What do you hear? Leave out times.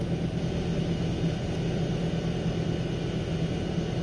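Steady low room hum with no clear event.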